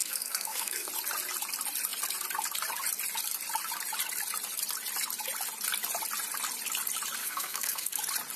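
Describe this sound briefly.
Small tabletop water fountain running: water cascading down tiers of polystyrene foam blocks and splashing into a pebbled basin, a steady trickling splash.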